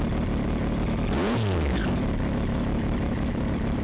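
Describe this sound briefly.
Triumph Daytona 675R's three-cylinder engine breathing through an Austin Racing GP3 pipe and carbon GP2R end can.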